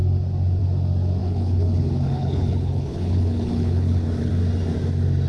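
Twilight Express Mizukaze (JR West 87 series diesel-electric hybrid) drawing slowly into the platform, its diesel generator engines running with a steady low drone.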